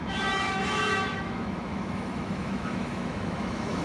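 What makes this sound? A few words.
train horn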